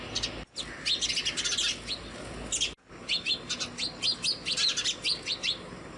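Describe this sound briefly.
A group of house sparrows chirping, in quick overlapping runs of short chirps that come in bouts with short pauses between.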